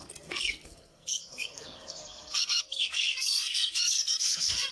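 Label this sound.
finch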